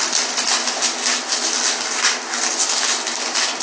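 Packing wrap crinkling and rustling in quick irregular crackles as small glass tasting spoons are unwrapped by hand.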